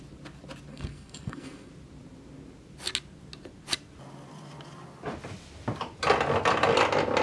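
A few light clicks and knocks as a trim router is set down and handled on a plywood template. About two-thirds of the way in, a loud, steady mechanical rattling starts: a table saw's blade-height crank being wound, raising the stationary blade.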